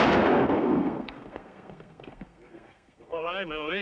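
A sudden loud crash of noise that dies away over about a second. Near the end, a woman sobbing, her voice wavering up and down.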